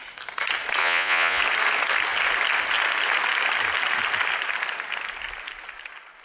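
Audience applauding, building up within the first second and fading away over the last few seconds.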